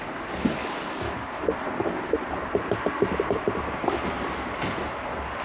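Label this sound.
knocks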